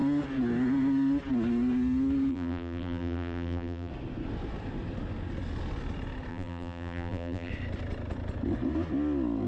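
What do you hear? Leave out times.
Husqvarna TE 300 Pro two-stroke enduro engine under hard acceleration, its pitch sweeping up and holding high in four bursts of throttle.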